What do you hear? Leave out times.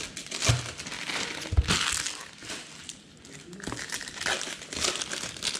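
Trading-card pack wrappers from 2020 Topps Series 1 baseball hobby boxes crinkling and tearing as packs are ripped open by hand.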